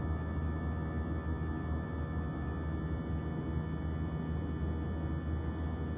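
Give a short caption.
Steady drone of an airliner's jet engines heard from inside the cabin in flight: a low rumble with several steady tones over it.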